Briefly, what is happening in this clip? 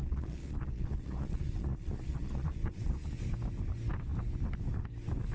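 Small motorboat under way at speed: its engine hums steadily while spray splashes and slaps against the hull, with wind buffeting the microphone.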